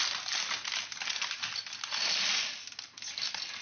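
Thin plastic LEGO parts bag crinkling as it is torn open and handled, with small plastic bricks spilling out and clicking onto a table. The loudest crinkle comes about two seconds in.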